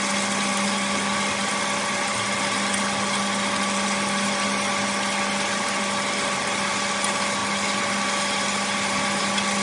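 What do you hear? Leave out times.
Steady electric hum of a portable induction cooktop and its cooling fan.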